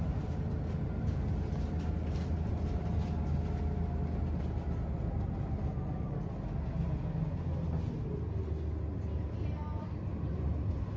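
City transit bus running, heard from inside the cabin: a steady low engine and drivetrain hum with road noise. A faint whine slides in pitch as the bus changes speed in the second half.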